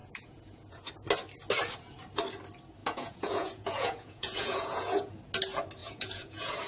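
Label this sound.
stirring spatula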